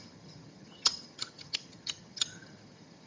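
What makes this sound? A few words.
clicks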